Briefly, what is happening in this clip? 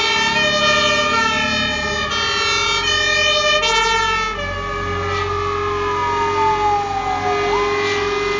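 Sirens of a convoy of fire engines driving past one after another.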